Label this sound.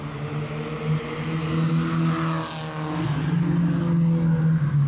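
car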